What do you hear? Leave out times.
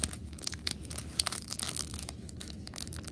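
Foil wrapper of a Pokémon trading-card booster pack crinkling and being torn open.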